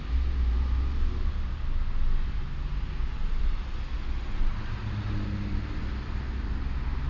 cologne, innere kanalstrasse, stadtauswärts im verkehr
innere kanalstrasse stadtauswärts - nach köln nord - verkehr an ampel und anfahrt- nachmittags - parallel stadtauswärts fahrende fahrzeuge - streckenaufnahme teil 05
soundmap nrw: social ambiences/ listen to the people - in & outdoor nearfield recordings